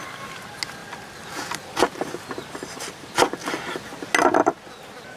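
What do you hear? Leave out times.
Wooden pestle pounding a wet sauce paste in a wooden mortar.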